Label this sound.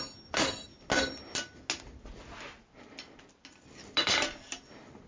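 hammer on anvil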